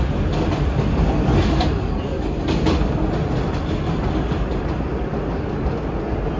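An R160 subway train running along the track, heard from on board: a steady rumble of wheels on rail, with a few sharp clicks from the wheels about two to three seconds in.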